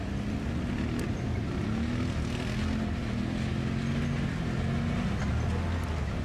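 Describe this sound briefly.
Quad bike (ATV) engine revving hard, its pitch rising and falling again and again as the rider accelerates and eases off.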